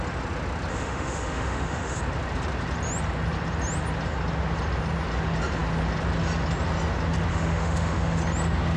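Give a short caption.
CSX GE diesel locomotive, an AC4400 rebuild, running as it slowly pulls a freight train past.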